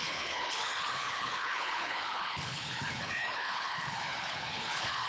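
Volleyball rally in a gym: a few sharp hits of the ball, two close together near the middle, over echoing chatter and players calling out.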